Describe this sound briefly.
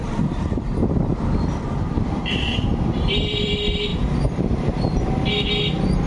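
Road traffic with a steady low rumble and several short, high-pitched vehicle horn toots.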